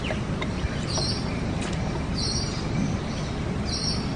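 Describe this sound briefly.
Oranges being pressed and twisted by hand on a ceramic reamer juicer.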